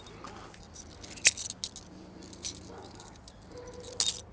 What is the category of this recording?
Sound effects > Other mechanisms, engines, machines